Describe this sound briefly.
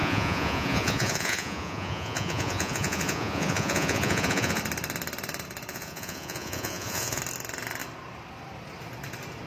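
Road traffic in a jam: vehicle engines running, with a steady low engine hum under changing road noise.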